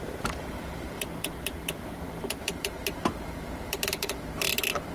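Detented channel-selector knob of a Stryker SR-955HP CB/10-meter radio clicking as it is turned step by step, in two groups of about four clicks and then a faster run near the end.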